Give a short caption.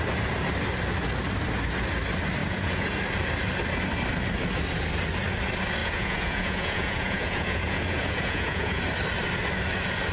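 Loaded coal hopper cars of a long freight train rolling past at about 45 mph: a steady, continuous rolling noise of steel wheels on the rails.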